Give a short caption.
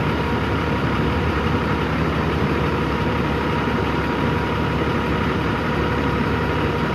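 A 2007 Peterbilt 357 crane truck's 15-litre six-cylinder diesel engine idling steadily, with a steady high whine running along with it.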